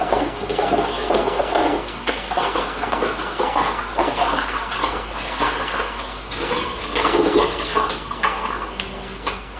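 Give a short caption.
Tap water running and splashing into a plastic container at a kitchen sink as ingredients are rinsed by hand, with irregular clattering knocks throughout.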